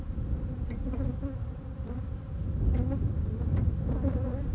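Honeybees buzzing in a steady hum on an opened brood frame of the hive, over a low rumble underneath.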